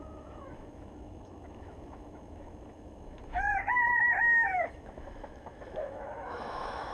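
A rooster crows once, a loud call of about a second and a half, about three and a half seconds in.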